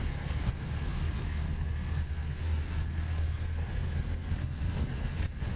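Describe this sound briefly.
Vehicle engine running with a steady low drone, heard from inside the cab, mixed with road and wind noise from driving over an unpaved road.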